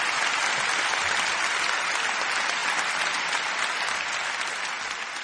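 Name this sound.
audience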